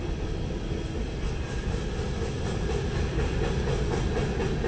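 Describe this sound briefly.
Freight train cars rolling steadily past: tank cars and covered hoppers running over the rails with a continuous low rumble of wheels on track.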